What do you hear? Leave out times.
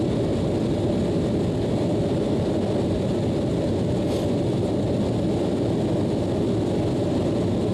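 Steady cabin noise of an Embraer 190 airliner in flight, a low even rush of its two CF34 turbofans and the airflow heard from a seat over the wing. A few faint ticks come through, mostly in the later part.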